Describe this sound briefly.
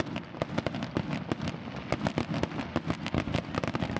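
Fireworks finale barrage.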